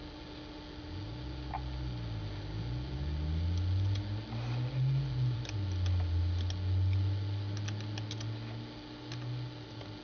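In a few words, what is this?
computer keyboard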